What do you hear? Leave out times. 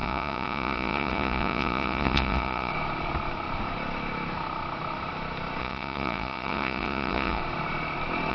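Dirt bike engines running as a group of motorcycles rides along a trail.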